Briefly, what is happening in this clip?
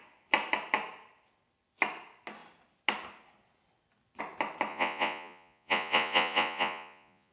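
Kitchen knife slicing white onion on a wooden cutting board.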